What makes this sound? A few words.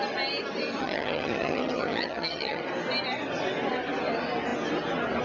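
crowd chatter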